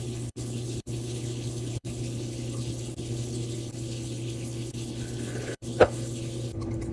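A steady rushing noise with a low hum, cut by a few brief gaps, and one sharp click about five and a half seconds in.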